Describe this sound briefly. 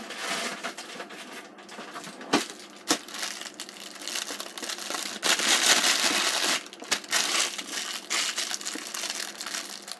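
Thin plastic grocery bags crinkling and rustling as they are handled and set down on a counter.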